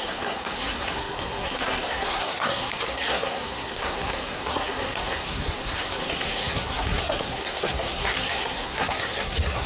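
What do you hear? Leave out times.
Chicken wings deep-frying in hot peanut oil in a cast-iron Dutch oven: a steady sizzle with scattered pops and crackles. Wind buffets the microphone with a low rumble a few times.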